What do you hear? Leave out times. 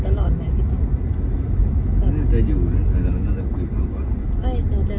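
Car driving on a road, heard from inside the cabin.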